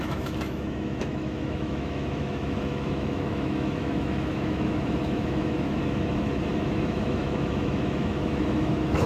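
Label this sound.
backhoe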